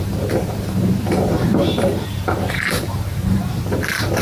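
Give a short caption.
A hamster nibbling and chewing a piece of hamster muffin: faint.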